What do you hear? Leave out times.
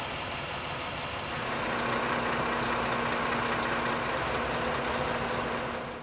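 A vehicle engine running steadily.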